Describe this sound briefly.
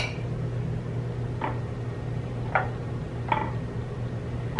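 Metal spoons and a metal madeleine pan clattering and clinking.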